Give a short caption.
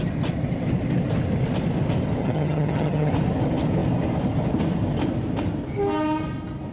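Nilgiri Mountain Railway metre-gauge train, hauled by a YDM diesel locomotive, passing close by: a steady rumble with wheels clicking over the rail joints.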